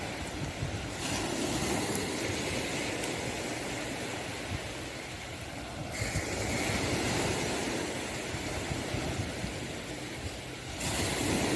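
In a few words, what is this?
waves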